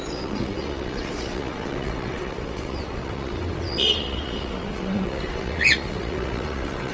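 Cockatiels chirping: two short, sharp high calls, the second one rising, about two seconds apart, with a few fainter chirps before them, over a steady low background hum.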